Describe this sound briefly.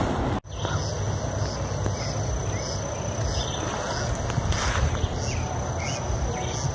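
Grassland wildlife ambience.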